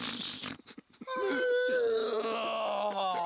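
A young man's breathy laughing, then one long strained vocal wail that starts high and slides down in pitch, while a nylon knee-high stocking is stretched up off his face.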